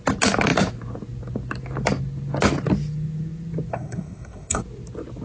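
Small scissors snipping the ties that fasten an action figure into its clear plastic packaging tray: a handful of short, sharp snips and clicks, the loudest about two and a half seconds in, with the tray being handled between them.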